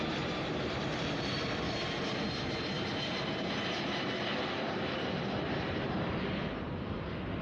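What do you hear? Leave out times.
Twin Rolls-Royce Trent 800 turbofans of a Boeing 777-200ER roaring at climb power as the airliner passes overhead after takeoff.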